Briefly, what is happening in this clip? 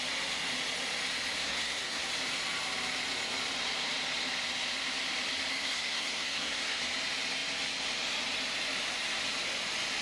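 Band sawmill blade ripping lengthwise through a large log, a steady high saw noise with the machine running under it.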